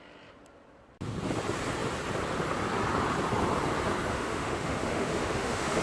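Steady rushing outdoor noise that cuts in suddenly about a second in, after a quieter stretch, and holds.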